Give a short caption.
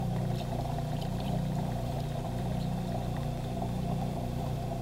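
Aquarium pump humming faintly and steadily, its low hum wavering in a regular pattern, with a few faint ticks.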